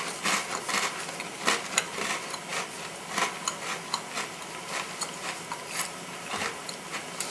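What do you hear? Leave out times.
A person biting into and chewing a very crunchy MRE creamsicle cookie.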